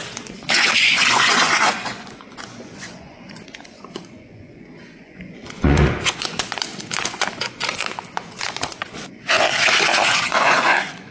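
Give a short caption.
Plastic pouches of air dry clay crinkling and rustling as they are handled, with light knocks as they are picked up and set down. There are two spells of handling.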